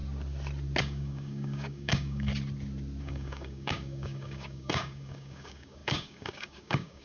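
Trading cards being flipped through one at a time, a sharp click about once a second as each card is moved to the back of the stack. A low steady hum sits underneath and fades away in the second half.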